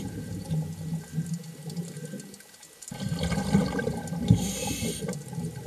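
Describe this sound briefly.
Scuba diver breathing through a regulator underwater.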